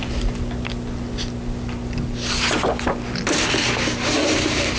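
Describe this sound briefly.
Sheets of paper rustling and being turned, faint and in short spells, over a steady low electrical hum.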